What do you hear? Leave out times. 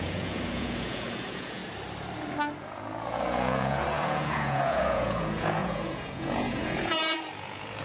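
Heavy trucks driving close past one after another, their diesel engines pulling away and changing pitch as they go through the gears, with horn toots.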